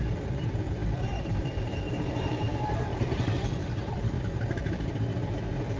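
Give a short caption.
Steady low rumble of motor vehicles on a busy city road.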